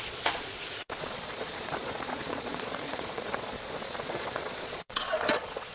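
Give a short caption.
Water with chicken feet in it boiling hard in an aluminium wok: a steady bubbling hiss.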